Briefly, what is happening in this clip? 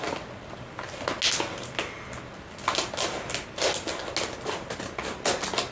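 Scissors snipping open a plastic furikake packet and the wrapper crinkling as it is handled and the bonus sticker pulled out.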